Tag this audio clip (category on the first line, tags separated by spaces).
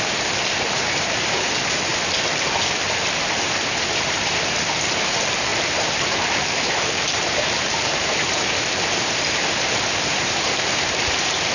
Soundscapes > Nature
Drops Rain splashing waters